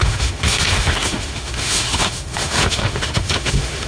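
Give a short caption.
A paper record sleeve and a mock vinyl record from a stamp folio being handled as the record is worked back into its sleeve: irregular paper rustling and scraping with light knocks and taps.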